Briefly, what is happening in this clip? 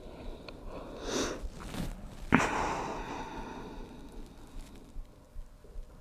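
A person breathing audibly.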